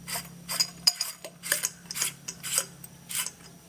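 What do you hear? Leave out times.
Brass check valve being screwed by hand onto a PVC threaded socket.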